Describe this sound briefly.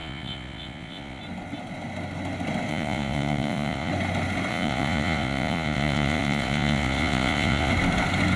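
Kubota DC-70 Plus rice combine harvester's diesel engine and threshing machinery running steadily while harvesting, getting louder as it comes closer.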